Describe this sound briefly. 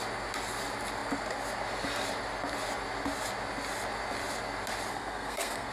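Metal spatulas scraping and smoothing a sheet of frozen ice cream on a stainless steel ice cream roll cold plate.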